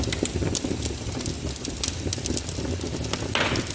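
Wood fire crackling: scattered small pops and snaps over a low rumble, with one louder pop about three and a half seconds in.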